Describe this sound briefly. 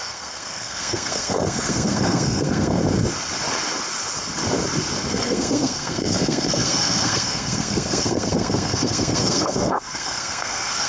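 Wind buffeting the microphone while skiing downhill, mixed with the hiss of skis running over snow, rising and falling in uneven surges.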